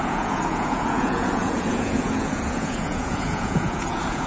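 Steady city street traffic noise from cars on the road alongside, with one brief knock a little before the end.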